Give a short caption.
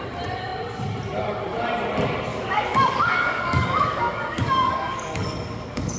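A basketball being dribbled on a hardwood gym floor, bouncing repeatedly in an echoing hall.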